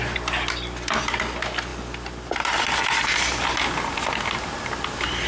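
Hands handling a toy car's plastic replica-motor cover and C-cell batteries on a wooden table: scattered light clicks and taps, busiest from about two and a half to four seconds in.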